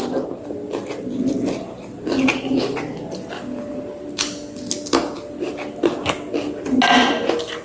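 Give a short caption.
A person eating string hoppers with curry by hand close to the microphone: wet chewing and mouth smacks, with many small clicks.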